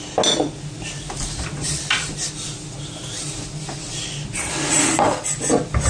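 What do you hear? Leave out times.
Glass beer bottle and pint glass clinking and knocking as they are handled on a kitchen worktop.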